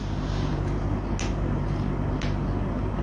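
Two short, sharp clicks about a second apart over faint steady room noise.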